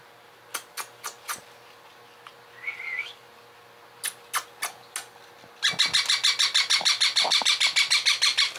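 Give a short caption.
Baby ringneck parakeets calling: a few sharp clicks and a brief call.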